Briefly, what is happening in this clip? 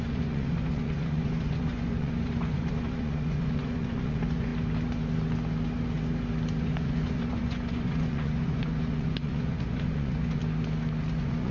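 An engine running steadily, with scattered sharp cracks and pops from a burning timber barn.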